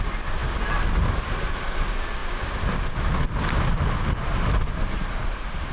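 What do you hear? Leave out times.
Typhoon wind buffeting the microphone with driving rain, a steady rush of noise with heavy low rumbling gusts.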